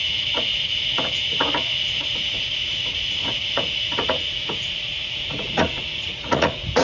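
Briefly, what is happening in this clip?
A wrench clicking and knocking irregularly on the bolts of the Firebird's pop-up headlight motor bracket as they are worked loose.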